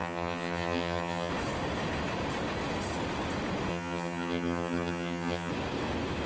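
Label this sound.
freight train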